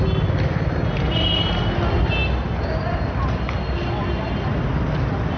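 Street traffic: motorcycle and scooter engines passing with a steady low rumble, under faint background chatter of people.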